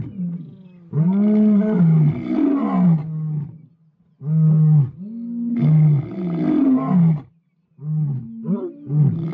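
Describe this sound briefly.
Lion roaring in a long bout.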